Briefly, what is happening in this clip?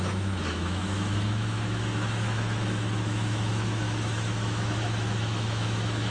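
Motor grader's diesel engine running steadily with a low hum as the machine grades the dirt.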